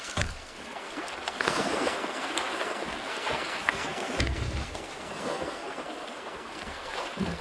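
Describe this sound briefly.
Creek water rushing and splashing around a kayak's hull as it runs a shallow riffle, with a few brief low thumps.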